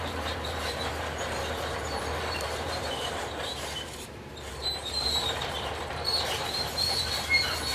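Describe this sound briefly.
Heavy earthmoving machinery working: a low diesel engine drone under a steady, high metallic squeal and clatter of the kind steel crawler tracks make.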